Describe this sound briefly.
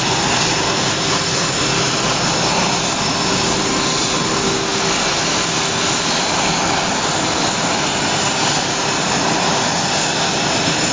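Steady jet turbine noise from the parked Air Force One, a Boeing 747-based VC-25A: a constant rush with a high, thin whistle and a lower hum held over it.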